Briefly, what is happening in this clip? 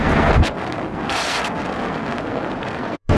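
Road and wind noise of a car driving, heard from inside the car as a steady rushing with a low rumble. It is broken by three abrupt cuts.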